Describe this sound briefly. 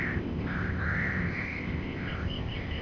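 Crows cawing, about a dozen harsh calls scattered through, over a steady low rumble.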